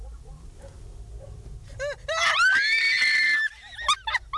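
A high-pitched human scream starting about two seconds in and held for about a second and a half, with short yelps just before and after it, over the low steady rumble of a car.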